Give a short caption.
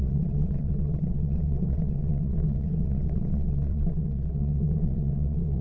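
Steady low rumble of wind and road noise picked up by a camera on a road bike while riding.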